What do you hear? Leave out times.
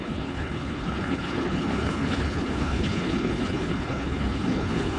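Container wagons of a freight train rolling past close by: a steady rumble of wheels on rails.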